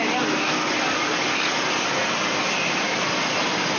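Steady hum of car traffic in a parking lot, with a brief voice at the very start.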